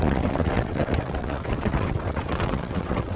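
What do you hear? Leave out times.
Wind buffeting the microphone over the rumble of heavy surf breaking on rocks below.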